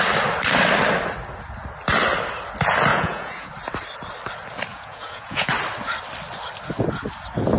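Shotguns firing at flushed pheasants: single sharp reports, several in the first three seconds and one more near six seconds, each trailing off in echo.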